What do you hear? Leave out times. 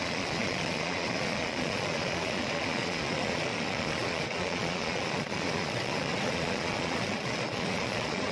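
Floodwater surging over a submerged low causeway, a loud, steady rushing of fast-flowing river water in spate.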